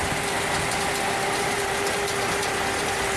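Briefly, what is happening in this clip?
Heavy diesel engines of Kenworth prime movers idling and running at low speed as the trucks roll slowly past. It is a steady engine drone with a steady whine over it.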